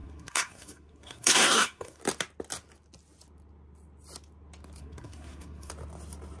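Clear packing tape being ripped from a cardboard box. There is one loud rip of about half a second, a second in, amid scratching, clicking and handling of the cardboard, over a steady low hum.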